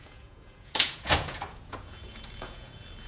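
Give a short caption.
A wooden door being handled and shut.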